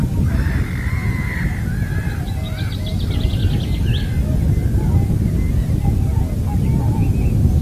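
Distant calls of several wetland birds over a steady low rumble of wind on the microphone, with a quick high rattling series of notes about three seconds in.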